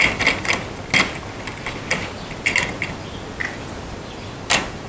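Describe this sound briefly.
Irregular clicks and clatters of small hard objects being handled, with quiet gaps between them.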